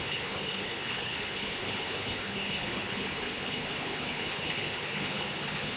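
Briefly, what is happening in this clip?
Tu-95's Kuznetsov NK-12MP turboprop running with its contra-rotating propellers turning: a loud, steady drone with a high, steady whine above it.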